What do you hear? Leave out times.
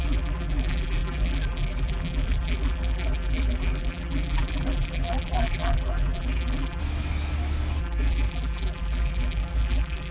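Outdoor walking ambience: a steady low rumble throughout, with faint voices of people nearby.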